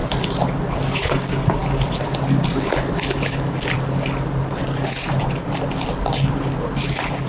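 Bubble-wrap plastic packaging crinkling and scratching as it is handled and slit with a blade, in about five short scratchy spells with a few sharp clicks between.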